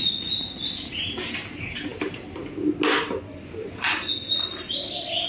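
White Indian ringneck parakeet making short, high chirps in two brief bouts, with one sharp click about two and a half seconds in.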